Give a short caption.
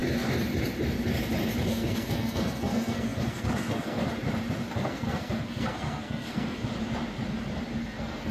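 Freight train of tank wagons rolling through at speed: a steady rumble and low hum with the wheels clicking over rail joints.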